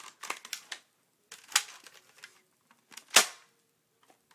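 A plastic toy shotgun that fires foam darts is handled and brought out. There are several sharp clacks and knocks, and the loudest is a single crack about three and a half seconds in.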